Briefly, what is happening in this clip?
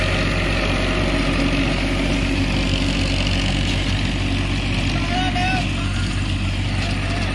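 Powertrac Euro 55 tractor's diesel engine running steadily under load, driving a rotavator that churns the soil.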